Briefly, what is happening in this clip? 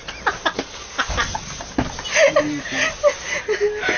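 A small group of young people laughing together.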